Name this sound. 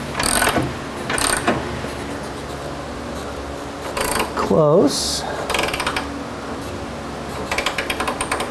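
jack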